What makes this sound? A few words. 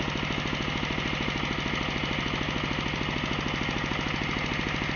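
engine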